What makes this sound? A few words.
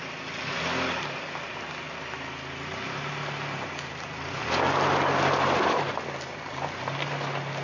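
pickup truck engine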